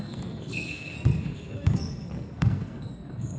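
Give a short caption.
A basketball bouncing repeatedly on a hardwood court as players dribble up the floor, with players' voices calling out over it.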